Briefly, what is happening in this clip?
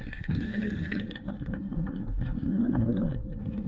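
Muffled water sloshing and rushing around an action camera underwater.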